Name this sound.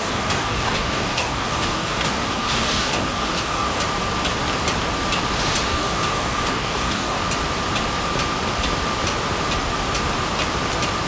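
ticking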